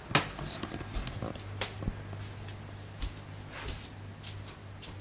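Scattered soft taps and knocks of footsteps and of the handheld phone being moved while walking across a wooden floor and foam mats, over a low steady hum.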